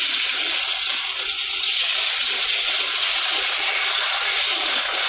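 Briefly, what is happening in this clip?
Pomfret steaks shallow-frying in oil on a dosa tawa, sizzling steadily.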